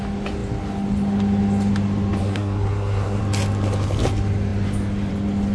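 A steady machine hum, low with a higher tone over it, growing a little louder about half a second in, with scattered footsteps on concrete.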